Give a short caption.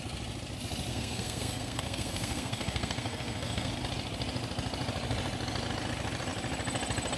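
A steady, engine-like low hum runs throughout.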